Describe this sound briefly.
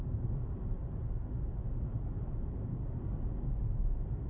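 Steady low rumble of a car's engine and tyres heard from inside the cabin while driving along a road.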